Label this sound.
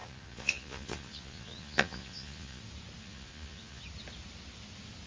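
electric drill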